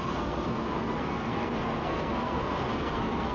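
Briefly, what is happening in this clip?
Steady cabin noise of a car driving slowly: tyre and road noise with an engine hum, heard from inside the car.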